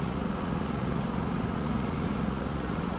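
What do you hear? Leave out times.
Steady low mechanical hum, as of a motor running.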